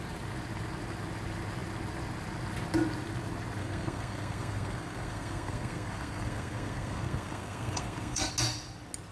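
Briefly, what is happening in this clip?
Whole freshwater shrimp frying in a pan, a steady sizzle and bubble as they cook in the liquid they give off.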